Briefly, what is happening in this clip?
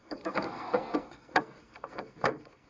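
Hard plastic parts of a hand-push seed planter being handled and fitted together: irregular clicks, knocks and scraping as the clear seed drum and its top piece are pressed and turned into place.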